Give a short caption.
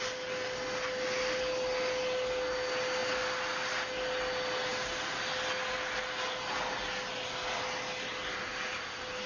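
Vacuum cleaner running with a steady hum, its floor-brush nozzle drawn over a dog's coat so the rush of suction swells and fades.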